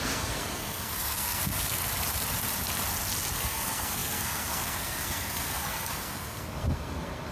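Wind buffeting the microphone outdoors: a constant low rumble with three short low thumps from gusts, over an even rushing hiss that fades out shortly before the end.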